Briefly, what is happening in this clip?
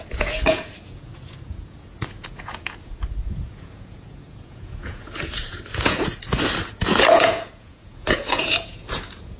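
Hands handling plastic slime supplies: short scattered crackles and clicks.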